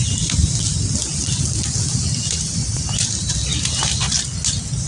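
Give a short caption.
Charcoal embers crackling with scattered sharp pops under a whole chicken roasting on a wooden spit.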